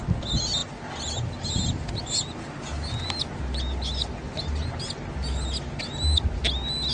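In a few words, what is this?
pigeon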